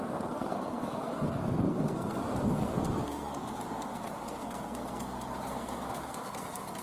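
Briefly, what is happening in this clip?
Miniature steam road vehicles running: a steady mechanical running sound.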